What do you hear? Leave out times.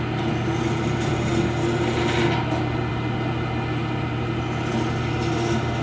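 Bench drill press motor running steadily while a countersink bit tapers the holes in a laminated multiplex plywood slingshot frame.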